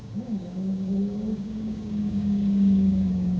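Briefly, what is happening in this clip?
Car engines running at low speed in slow traffic.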